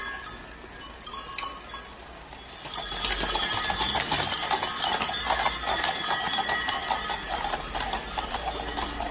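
Hooves of a team of draft horses clip-clopping on asphalt, with harness metal and bells jingling. It gets markedly louder and busier about two and a half seconds in as the team pulls a wagon past close by.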